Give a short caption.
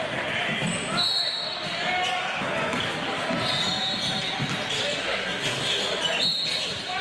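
Live gym sound of a basketball game echoing in a large hall: a basketball bouncing on a hardwood court, indistinct voices of players and spectators, and a few short sneaker squeaks.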